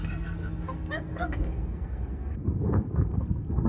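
A woman laughing in short, high-pitched bursts, then wind rumbling on the microphone in the second half.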